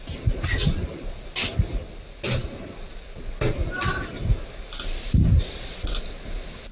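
Irregular clicking of a computer keyboard and mouse, about a dozen sharp clicks at uneven intervals, stopping near the end.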